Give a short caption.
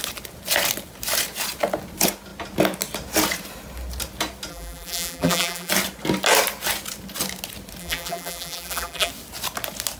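Hands squeezing, pressing and poking a thick cream-coloured slime: a steady run of small sticky crackles and squelches, with a few louder pops scattered through.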